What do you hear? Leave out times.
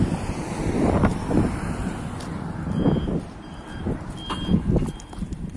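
Wind buffeting the microphone in uneven gusts while the camera moves along the street, with a few clicks of handling.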